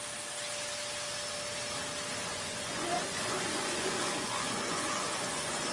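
Forced-air blower dryer running steadily through its hose: a loud, even rush of air with a steady motor whine.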